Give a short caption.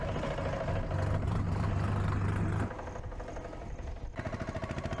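Tractor engine running steadily.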